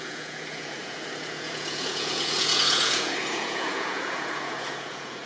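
A vehicle passing by: a rush of noise that swells to its loudest about halfway through and then fades away.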